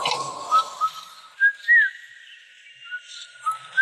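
A scooter's spring-loaded kickstand clicks down with a brief rattle at the start. A string of short whistled notes follows, a few of them sliding quickly up or down in pitch.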